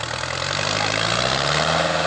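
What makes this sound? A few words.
tractor engine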